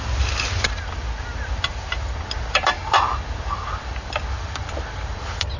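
Several short, sharp clicks and taps at irregular intervals, the loudest two close together about three seconds in, over a faint low hum.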